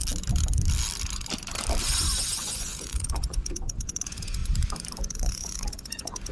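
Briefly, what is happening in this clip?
Fishing reel being cranked to retrieve a lure, a run of fast mechanical ticking, over a steady rumble of wind on the microphone.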